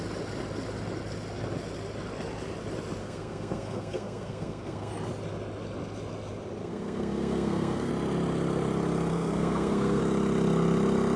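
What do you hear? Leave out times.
Motorboat engines running on the river.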